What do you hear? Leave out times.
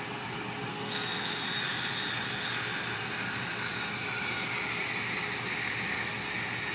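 Floor-standing band saw running steadily.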